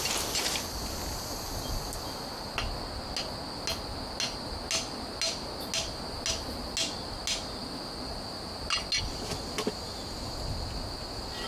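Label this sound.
hand tool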